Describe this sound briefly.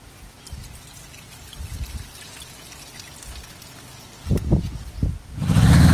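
A run of vehicle sounds.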